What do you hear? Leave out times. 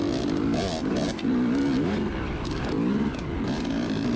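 Yamaha YZ250 two-stroke dirt bike engine heard on board, the throttle worked on and off so the revs rise and fall over and over. Occasional knocks come through.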